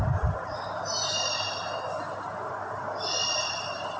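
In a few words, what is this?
whiteboard marker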